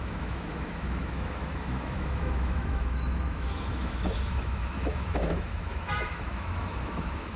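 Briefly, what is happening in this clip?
Steady heavy city traffic noise on wet streets, a continuous rumble of engines and tyres, with car horns tooting now and then.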